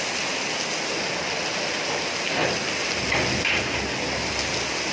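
Heavy rain pouring steadily onto paving. About halfway through come a few short knocks and scrapes from the metal porch gate as it is unlatched and swung open.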